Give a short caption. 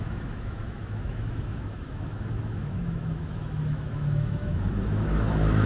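City street traffic: a steady low rumble of road traffic.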